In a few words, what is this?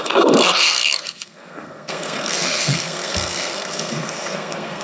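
fly reel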